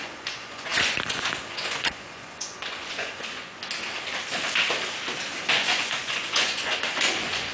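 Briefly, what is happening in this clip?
Nunchaku being swung and spun: repeated whooshes of the sticks cutting the air, broken by sharp knocks now and then as a stick is caught in the hand or strikes.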